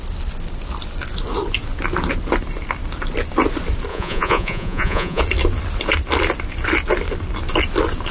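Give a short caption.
A person chewing a mouthful of crispy fried chicken close to a clip-on microphone. The chewing makes a quick, irregular run of wet crunches and clicks.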